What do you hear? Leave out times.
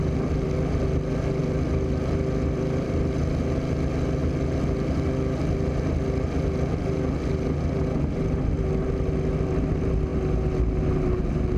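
Rolls-Royce Griffon V12 aircraft engine of the 1980 Miss Budweiser unlimited hydroplane running at speed, heard from onboard over the rush of wind and water.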